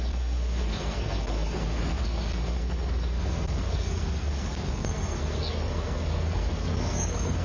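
City street traffic: buses and cars running past, a steady low rumble.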